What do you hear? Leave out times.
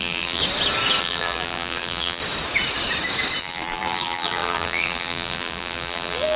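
Outdoor ambience.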